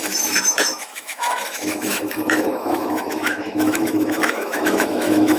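Bench chisel paring a softwood gun blank by hand: short, repeated scraping cuts as shavings curl off the edge, with a few sharp clicks.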